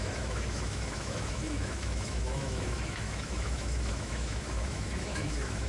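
Pressure canner heating under pressure: a steady low rumble and hiss of water boiling inside the closed canner.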